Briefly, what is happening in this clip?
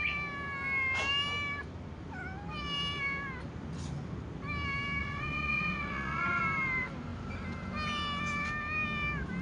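Kittens and adult cats meowing loudly and over and over, calls overlapping, a few long ones with a fast quavering warble. They are begging for food before eating.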